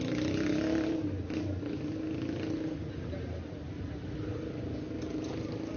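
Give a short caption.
A steady motor hum under background voices.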